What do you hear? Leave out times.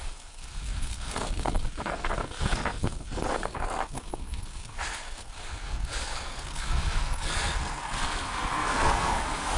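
Wind buffeting the microphone of a bicycle-mounted camera, with road rumble from riding along a main road.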